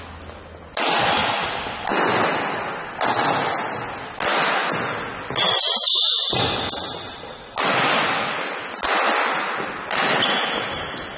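Badminton rally: a shuttlecock is struck back and forth by rackets. Each hit is a sharp smack about once a second with a long echoing tail, and a few high squeaks come around the middle.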